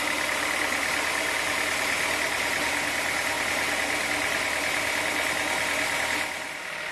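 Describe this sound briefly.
Sawmill machinery running steadily.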